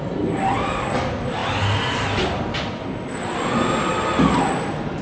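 Industrial robot arm's servo motors whining as it moves, the pitch rising and falling in three arcs as the arm speeds up and slows down, over a steady factory hum.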